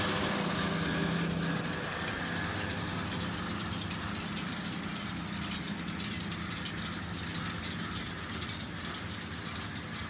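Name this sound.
tractor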